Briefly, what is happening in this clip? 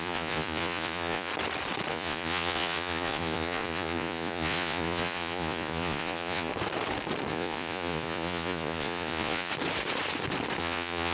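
Dense, unbroken crackle of many firecrackers and fireworks going off at once, steady in loudness.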